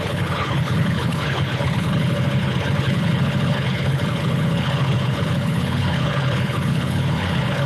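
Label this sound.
motorcycle engine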